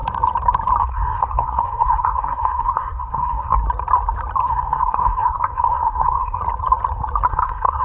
Utena, Lithuania, streamlet in a swamp
swampy place you can reach only in winter. small streamlet, hydrophone recording.
4 December 2021, ~16:00